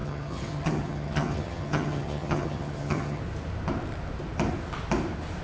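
A stylus tapping on the glass of a touchscreen display as words are handwritten on it: a dozen or so light taps at uneven spacing, about two a second, over a steady low hum.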